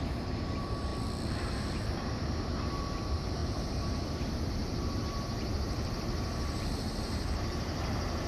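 Insects buzzing in a steady high chorus, over a low, steady background rumble.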